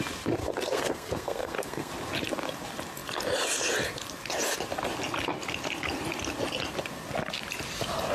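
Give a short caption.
Close-miked mouth sounds of a person eating braised pork trotter dipped in chili oil: biting and chewing, with a dense, irregular run of small clicks and smacks.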